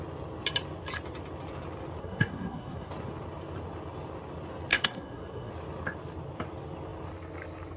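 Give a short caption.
Metal pots and utensils clinking and knocking in a kitchen: scattered sharp clicks over a steady low hum.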